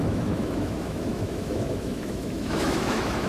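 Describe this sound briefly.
Violent thunderstorm around a tornado.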